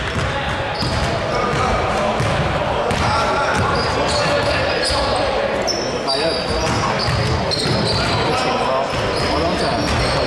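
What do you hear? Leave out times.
Basketball game sounds in a large gym: the ball bouncing on the hardwood floor, sneakers squeaking and players calling out, all echoing in the hall.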